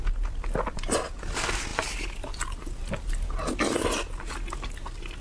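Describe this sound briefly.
Close-miked mukbang eating.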